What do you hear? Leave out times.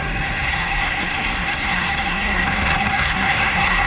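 Polaris RZR XP 1000 side-by-side's engine running hard over sand dunes.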